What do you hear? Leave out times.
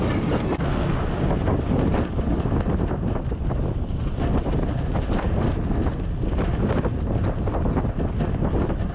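Mahindra CJ3B jeep driving, heard from the open-top cabin: steady engine and road noise with frequent small rattles and knocks.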